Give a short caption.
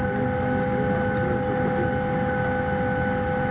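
Steady aircraft cabin noise inside a Ryanair Boeing 737 on the ground: a constant multi-tone whine over a low rumble, holding level without spooling up or down.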